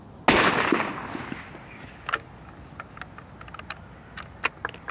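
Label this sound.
rifle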